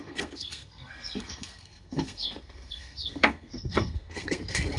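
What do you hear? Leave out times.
Stanley circular saw ripping a sheet of film-faced plywood along a clamped straightedge: steady motor whine and blade cutting noise.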